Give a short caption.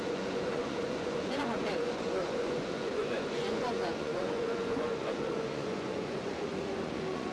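Sentosa monorail train running, heard from inside the car: a loud steady rumble with a steady motor whine.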